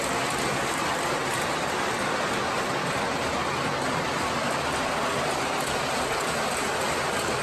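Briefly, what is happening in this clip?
MTH O-scale R62A model subway train running, a loud, steady rushing noise with no breaks or changes.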